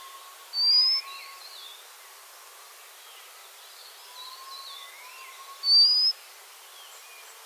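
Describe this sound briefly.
White-capped redstart calling.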